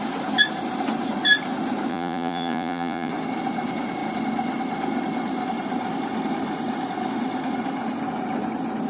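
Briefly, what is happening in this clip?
Vishal 435 combine harvester's diesel engine running steadily while it unloads wheat grain through its unloading auger into a trolley.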